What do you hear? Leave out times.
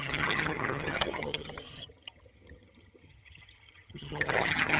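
Scuba diver exhaling through an open-circuit regulator underwater.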